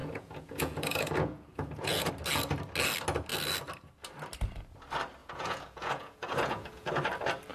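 Ratchet spanner clicking in short irregular runs as a bolt is backed off slightly to line up a seat-belt mounting plate.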